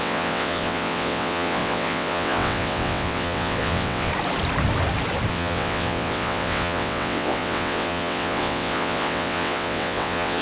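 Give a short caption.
Creek water running over a rocky riffle: a steady, even rushing.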